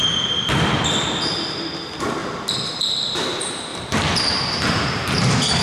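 Basketball dribbled on a hardwood court, bouncing about twice a second, with sneakers squeaking sharply on the floor in between, echoing in a large gym.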